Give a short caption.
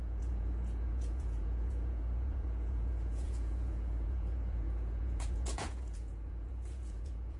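Plastic packing straps around a cardboard box being cut with a box cutter.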